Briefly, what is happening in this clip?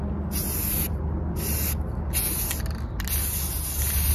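Aerosol spray paint can spraying: a loud hiss in long bursts, broken by a dozen or so short pauses where the nozzle is let off.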